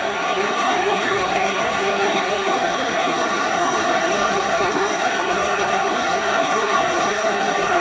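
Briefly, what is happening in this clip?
Small metal-cutting band saw running steadily.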